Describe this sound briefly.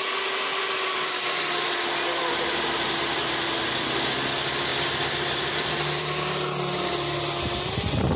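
Corded electric hand drill running steadily with a whine, boring a hole into a small hand-carved fishing-lure body held in the fingers.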